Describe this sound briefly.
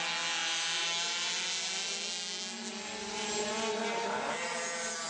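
Several pocket-bike (minimoto) racing engines, small two-strokes, revving high as the bikes race around the track. Their overlapping pitches keep rising and falling as the riders accelerate out of corners and ease off into them.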